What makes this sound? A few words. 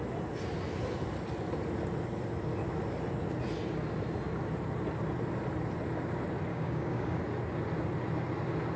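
truck engine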